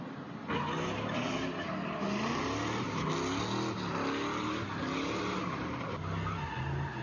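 A pickup truck doing donuts: its engine revving up and down while its tyres screech in a continuous skid on the asphalt. The sound starts about half a second in.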